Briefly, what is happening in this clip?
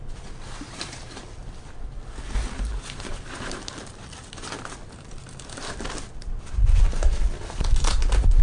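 Nylon fabric of a baby play yard's changing station rustling and crinkling as it is handled and fastened to the frame, with scratchy rips of Velcro straps.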